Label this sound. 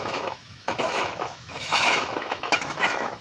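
scraping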